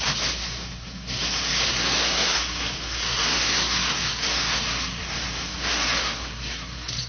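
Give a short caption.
Black plastic stretch wrap being pulled off a machine and crumpled, crinkling and rustling in repeated bursts with a few sharp snaps, over a steady low hum.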